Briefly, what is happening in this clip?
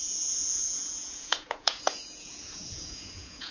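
Small plastic mist spray bottles being pumped close up.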